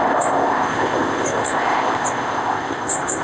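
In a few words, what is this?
bird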